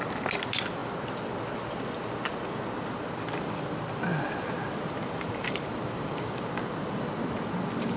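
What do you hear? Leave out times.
A steel claw hammer strikes a geode wrapped in a cloth bag on concrete.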